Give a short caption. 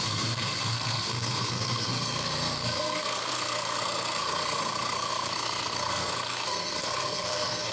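Eggs cracked one after another into a glass bowl, a scatter of sharp clicks and taps of shell on glass.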